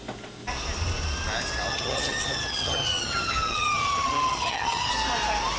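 Emergency vehicle siren wailing in a slow rise and fall of pitch, starting abruptly about half a second in and beginning to rise again near the end, over a low rumble.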